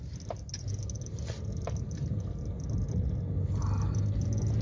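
A car rolling slowly over a rough, cracked concrete road, heard from inside the cabin: a steady low rumble of engine and tyres that grows a little louder about three seconds in, with scattered small clicks and rattles.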